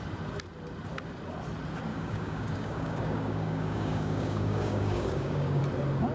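Road traffic with a motor vehicle's engine hum, which grows louder in the second half.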